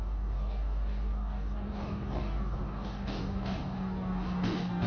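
Sri Lanka Railways Class S14 diesel multiple unit running into the platform: a loud, steady engine drone whose pitch drops slightly near the end as it slows, with a run of sharp clicks.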